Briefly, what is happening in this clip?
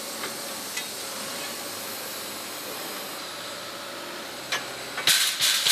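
Metal clanks and knocks as red-hot steel shackle forgings are handled with tongs, over a steady hiss of forge-shop noise.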